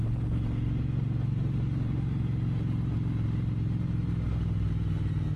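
Triumph Bonneville Bobber's 1200 cc parallel-twin engine and exhaust running steadily under way, heard from the saddle.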